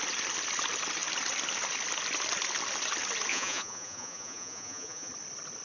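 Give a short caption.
A steady, high-pitched insect chorus.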